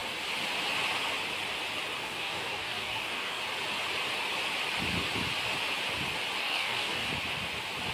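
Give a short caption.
Heavy monsoon rain pouring onto a wet road: a loud, steady hiss.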